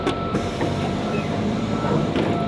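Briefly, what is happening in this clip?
Steady electrical and mechanical hum of an electric city bus and its charging equipment, with a few light clicks and knocks.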